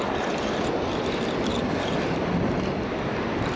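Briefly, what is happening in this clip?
Steady rush of ocean surf and wind on the microphone while a surf spinning reel is cranked to retrieve a crab snare, with a few faint ticks.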